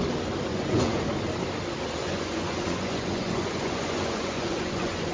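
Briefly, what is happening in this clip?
Inside an Alexander Dennis Enviro400 hybrid double-decker bus on the move: a steady drivetrain hum and road noise.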